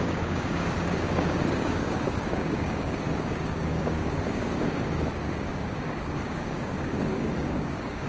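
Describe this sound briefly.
Airflow rushing over the onboard camera microphone of a Dynam Waco electric RC biplane in flight, with a low motor and propeller hum.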